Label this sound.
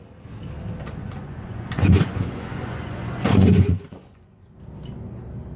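motorcycle engine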